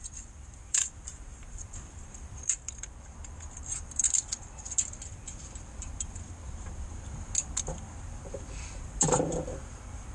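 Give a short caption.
Metal scraper scraping and clicking against the engine block's sealing flange around the crankshaft, cleaning the mating face before a new crankshaft oil seal goes in. Irregular sharp metallic scrapes and ticks.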